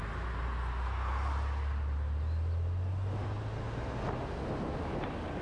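BMW M2 Competition's 3.0-litre twin-turbo straight-six under acceleration, its deep note building over about three seconds, then easing off as the throttle comes back, over road and wind noise.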